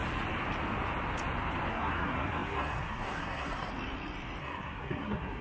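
Steady background noise of city road traffic, with a few faint clicks now and then.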